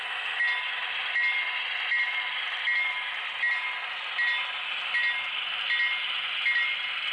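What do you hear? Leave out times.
HO-scale Broadway Limited Pennsylvania Railroad Centipede diesel locomotive models running with a long coal train.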